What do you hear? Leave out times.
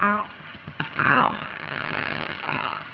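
A man's voice in short bursts over the soundtrack's steady hiss.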